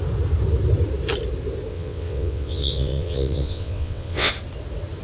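Wind rumbling on the microphone, with three sharp clicks as the H40 trail camera is handled on the tree, the loudest about four seconds in. A couple of brief high bird chirps come midway.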